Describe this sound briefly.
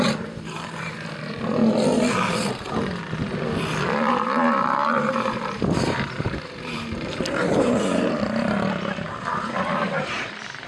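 Lion growling and roaring in repeated harsh bursts, a big cat snarling in defence while Cape buffalo attack it.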